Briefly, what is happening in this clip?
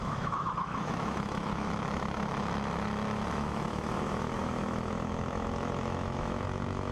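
Racing go-kart engine heard from the kart itself, running hard and revving up and down through the corners.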